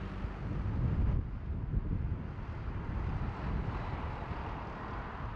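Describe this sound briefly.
Boeing 777-300ER's twin GE90 turbofans on landing approach, a loud jet rumble with a fan whine that slides down in pitch as the airliner passes.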